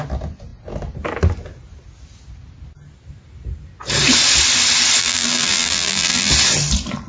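Chrome single-lever bathroom faucet turned on about three and a half seconds in. Water runs steadily into the sink basin for about three seconds, then is shut off. Before that there are faint handling sounds and one light knock.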